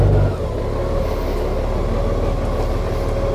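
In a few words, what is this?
motorcycle engine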